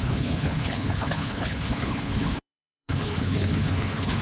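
Steady outdoor background noise with a low rumble and scattered faint clicks. The sound drops out completely for about half a second midway.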